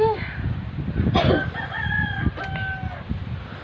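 A rooster crowing once: one long call that begins about one and a half seconds in and ends a little after three seconds.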